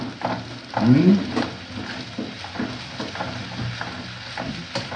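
A metal spoon stirring and scraping leafy greens in a stainless saucepan, over a steady frying sizzle. A brief voice sound comes about a second in.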